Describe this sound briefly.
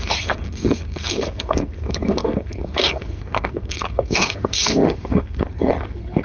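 A foal suckling at its mother's udder: irregular wet sucking, smacking and swallowing sounds.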